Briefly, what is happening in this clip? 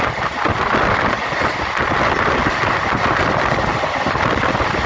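Express passenger coach running fast, heard through an open window: wind rushing and buffeting past, over the steady rumble of the wheels on the track and frequent irregular knocks and clatter from the running gear.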